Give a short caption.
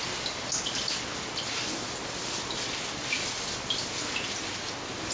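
Water dripping off a freshly bathed ferret into a bathtub: scattered small drips over a faint steady hiss.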